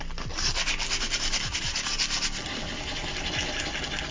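Coarse 40-grit sandpaper rubbed by hand along a holly-wood wand blank, a steady run of quick back-and-forth strokes.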